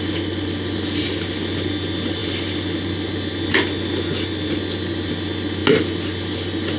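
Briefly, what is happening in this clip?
Cardboard USPS Priority Mail box being opened by hand.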